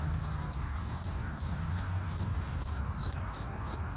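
A few light metallic clicks as a nut is spun by hand along a threaded axle bolt, over a steady low rumble.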